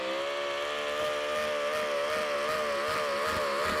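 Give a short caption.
Supercharged modified 4x4 pulling truck's engine at full throttle, dragging the sled.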